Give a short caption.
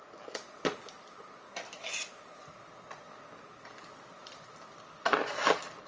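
Cardboard product box being handled and opened.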